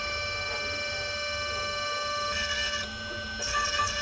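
A desktop CNC mill's high-speed spindle whines steadily while a tiny end mill cuts an aluminum mold block. About three and a half seconds in, the sound changes to a rougher, crackling cut as a fine conical engraving tool works the aluminum.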